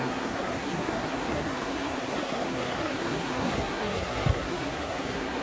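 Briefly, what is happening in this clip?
Steady rushing of a muddy river in flood, a continuous deep rush of fast water.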